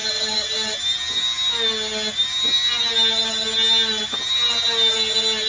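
A small high-speed rotary tool running with a steady high whine that sags in pitch a few times while it cleans up a multitester's metal battery tab. A lower tone comes and goes as it works.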